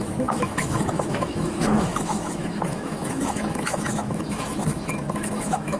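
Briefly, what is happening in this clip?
Metal fork clinking and scraping against a glass bowl while stirring a flour batter: irregular light clicks.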